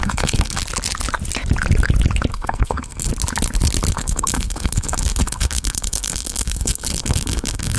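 Hands rubbing and tapping fast over a microphone's metal grille, close up: a dense, irregular run of quick crackling scratches and clicks.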